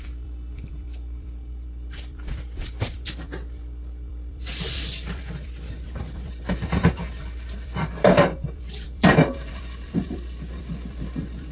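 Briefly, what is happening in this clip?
Glass baking dish and dishes knocking and clinking in a stainless steel sink as they are handled and scrubbed, in scattered clatters, over a steady low hum.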